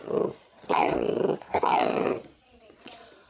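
Bull terrier making rough growling barks in play: a short one at the very start, then two longer, louder ones about a second and two seconds in.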